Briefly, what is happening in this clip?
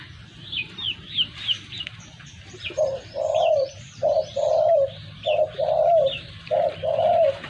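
A dove cooing.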